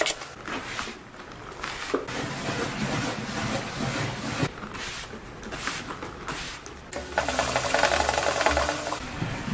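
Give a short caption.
Scraping and rubbing on old wood: a plastic spatula spreading and working filler paste into the top of a wooden chest, with rapid scratchy strokes.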